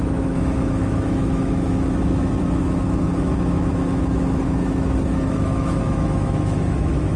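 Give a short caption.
Dynapac SD2500CS asphalt paver's diesel engine running steadily at idle.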